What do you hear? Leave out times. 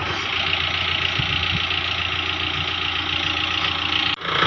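Engine of a parked SUV idling steadily.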